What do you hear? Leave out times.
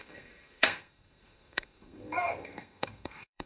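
Nine-month-old baby babbling and giving short vocal sounds, with a few sharp knocks and clicks in between.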